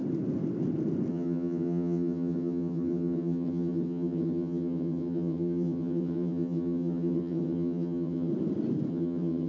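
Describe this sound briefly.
Cabin noise inside a Boeing 737-700 climbing just after take-off: the steady, low, even rush of its CFM56-7B turbofan engines and the air streaming past the fuselage, heard from a seat over the wing.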